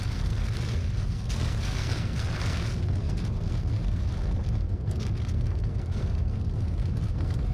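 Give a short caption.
Rain and gusty wind beating on a vehicle, heard from inside the cab, over a steady low rumble.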